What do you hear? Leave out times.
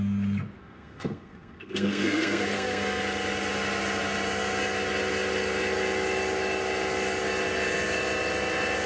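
Grizzly G8689Z CNC mini mill's spindle running while a pointed cutter machines an aluminium plate: a steady whine with many fixed tones, joined by a lower hum that comes and goes several times as the axes move.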